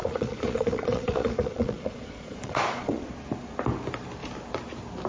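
Sprite pouring from a plastic bottle into a plastic pitcher. The stream runs for about a second and a half, then the soda fizzes and crackles as the foam settles, with a couple of sharper clicks around the middle.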